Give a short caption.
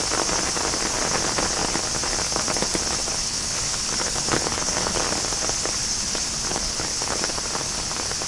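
A steady, high-pitched chorus of insects, over a softer patter of rain and footsteps.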